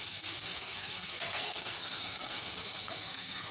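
A puri deep-frying in hot oil, a steady sizzle, with a few light clicks from about a second in.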